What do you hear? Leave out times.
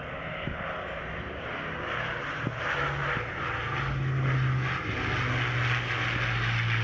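B-17 Flying Fortress and Avro Lancaster flying over together, the steady drone of their piston engines (the B-17's Wright Cyclone radials and the Lancaster's Rolls-Royce Merlin V12s) growing louder as they approach.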